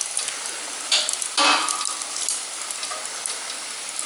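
Glowing embers of a wood fire ticking and crackling faintly, with one louder crack about one and a half seconds in and a few smaller pops around it.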